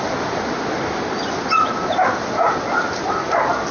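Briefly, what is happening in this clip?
Dogs in kennels barking and yipping: a handful of short scattered barks and yips over a steady outdoor background hiss.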